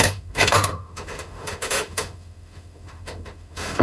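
Scattered metal clicks and knocks of hand tools and parts while a two-barrel carburetor is unhooked and taken off an engine, with a louder knock near the end.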